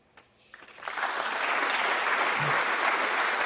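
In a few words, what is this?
snooker balls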